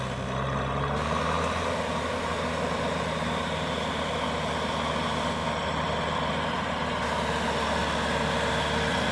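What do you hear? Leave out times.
Kubota DC-95 GM rice combine harvester running.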